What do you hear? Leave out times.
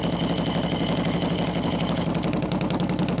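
Harley-Davidson Shovelhead air-cooled V-twin running under way on a chopper, a steady, loud, lumpy exhaust beat with pitch dipping and recovering a few times as the throttle changes.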